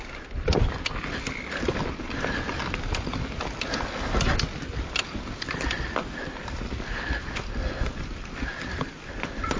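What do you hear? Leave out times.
Mountain bike riding fast down a dry, rocky dirt trail: tyres rolling over dirt and rocks, frequent clicks and rattles from the bike over the bumps, with several louder knocks, over a steady rumble of wind on the microphone.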